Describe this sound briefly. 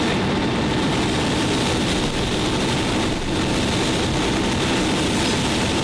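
Pickup truck fully engulfed in flames while firefighters attack it with a hose: a loud, steady rumbling noise of the fire, the hose stream and the fire engine running, with a faint steady whine.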